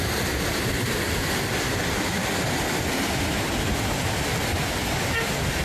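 Steady road and engine noise of a moving car, heard from inside the cabin, with a brief faint tone about four and a half seconds in.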